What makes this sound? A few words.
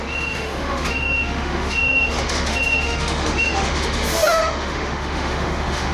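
backup alarm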